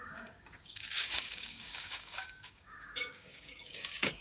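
Fresh spinach leaves rustling and crinkling as they are piled into an aluminium cooking pot, in a few short bursts, with a sharp knock near the end.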